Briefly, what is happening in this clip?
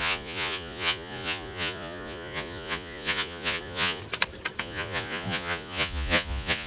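Insects calling steadily.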